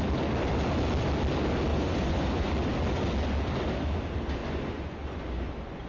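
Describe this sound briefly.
Train crossing an elevated steel railway structure.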